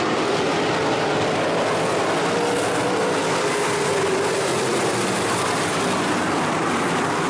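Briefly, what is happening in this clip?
A pack of IMCA stock cars racing, their V8 engines running together in a steady, loud roar, with many overlapping engine notes rising and falling as the cars pass and lap.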